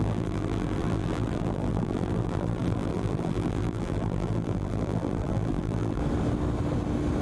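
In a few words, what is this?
motorcycle engine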